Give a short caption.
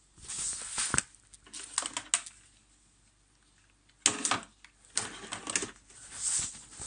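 Handling clicks and rustles as a DVD disc is carried and set into the open disc tray of a DVD player: irregular clusters of clicks and rubbing noise with scattered single ticks between them.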